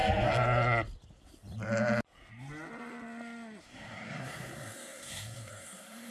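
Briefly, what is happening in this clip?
Mixed flock of sheep and goats bleating, many calls overlapping.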